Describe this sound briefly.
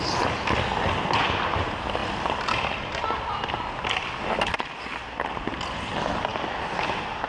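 Ice hockey skates scraping and carving on rink ice, with repeated sharp clacks of hockey sticks striking pucks.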